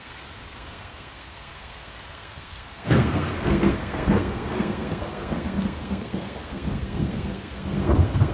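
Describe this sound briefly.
Thunderstorm: steady rain with several rolls of thunder rumbling in and fading.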